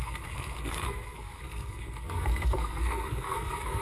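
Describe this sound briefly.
Wind buffeting the microphone and water rushing against a Laser 2000 dinghy's hull as it sails heeled hard over.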